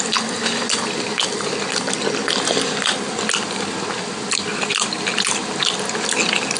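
A person chewing a mouthful of pizza, with soft, irregular mouth clicks about once or twice a second.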